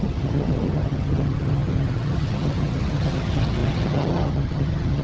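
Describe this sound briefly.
Atlantic surf breaking and washing over a flat rock shelf, with wind rumbling on the microphone.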